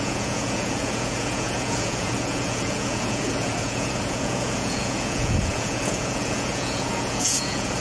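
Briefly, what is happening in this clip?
Mazda CX-9 engine idling steadily, a constant hum, while the car is hooked up to AC manifold gauges for a refrigerant charge.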